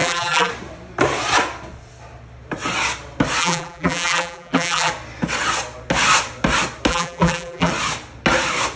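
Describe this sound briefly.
A hand sanding pad rubbed back and forth over a hardened coat of setting-type joint compound (hot mud) on drywall, knocking down the high spots.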